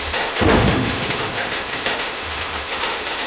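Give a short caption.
Cement bags being unloaded from a delivery truck.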